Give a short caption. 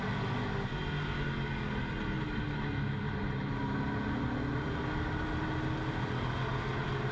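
A Pro Truck race engine heard from inside the cockpit at racing speed, loud and continuous.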